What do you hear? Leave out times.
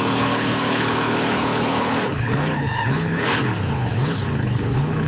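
1984 Chevy K1500's engine held at high revs at a steady pitch.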